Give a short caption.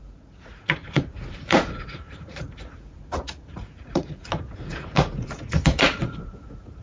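Rechargeable batteries being pushed into a plastic battery holder: scattered clicks and knocks.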